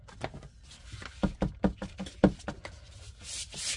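A series of light knocks and clicks as a paintbrush is loaded with acrylic paint, then, about three and a half seconds in, a flat bristle paintbrush starts scrubbing acrylic paint across paper.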